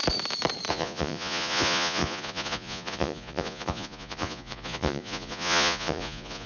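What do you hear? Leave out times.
Fireworks cakes and aerial shells going off in a long string of sharp bangs and crackling.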